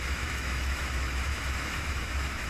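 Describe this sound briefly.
Steady road and wind noise of a car cruising at highway speed: a constant deep rumble with a hiss above it, unchanging throughout.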